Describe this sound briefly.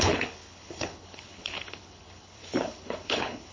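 Paper bag crackling and rustling as a cat inside it moves and swats at a fluffy cat teaser.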